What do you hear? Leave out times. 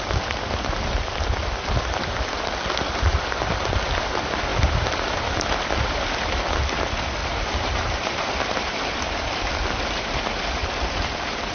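Steady rain falling, with scattered individual drop hits and intermittent low rumbling.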